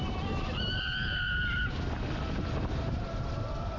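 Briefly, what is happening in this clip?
Wind buffeting the microphone as a heavy rumble, with mechanical whines over it.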